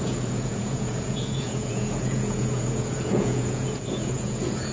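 Steady high-pitched drone of insects, over a low steady hum, with one soft knock a little after three seconds in.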